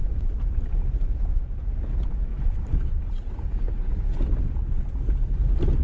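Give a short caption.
Jeep Gladiator Rubicon driving slowly over a rough dirt trail.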